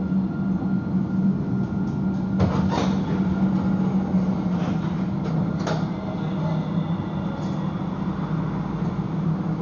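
Inside a moving Alstom Citadis tram: a steady running hum of the traction drive and wheels on the rails, with a few short clicks about two and a half and six seconds in. The sound cuts out for a moment near the end.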